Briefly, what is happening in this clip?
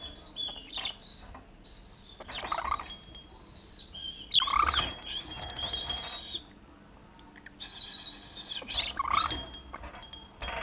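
Blue budgerigar chirping and warbling at close range, with a small cage bell jingling in quick runs of strikes several times as the bird rings it.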